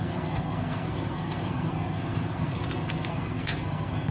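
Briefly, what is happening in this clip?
Steady low hum.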